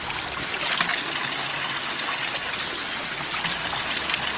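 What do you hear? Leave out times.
Spring water running from a fountain's spout into its basin, a steady trickling and splashing with a few brief louder splashes.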